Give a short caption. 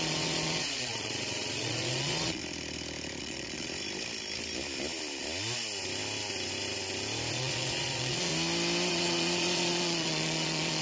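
Two-stroke chainsaw cutting into a log, its engine revving up and dropping back again and again as the chain bites and lets off.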